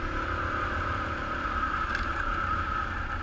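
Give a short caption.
Rental go-kart's four-stroke engine running hard through a lap, heard from on board. Its pitch rises and falls several times as the throttle opens on the straights and eases for the corners.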